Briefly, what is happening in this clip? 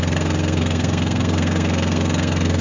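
Engine of a motorized outrigger boat running steadily, heard from on board: a constant low hum with an even pitch.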